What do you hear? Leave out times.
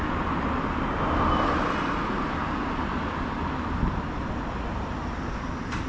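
Traffic noise from vehicles passing by.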